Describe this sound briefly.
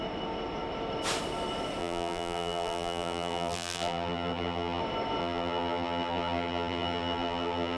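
Freight wagons of a container train rolling past, their wheels squealing in several steady high tones over the rumble of the running gear.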